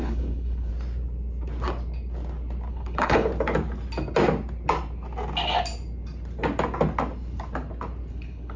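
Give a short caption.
Light plastic clicks and knocks of a toy kitchen set being handled: a toy coffee maker, cups and pieces being set down.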